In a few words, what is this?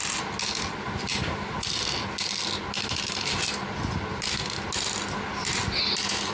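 cowrie shells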